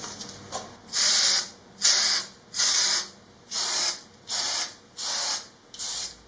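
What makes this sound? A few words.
spray can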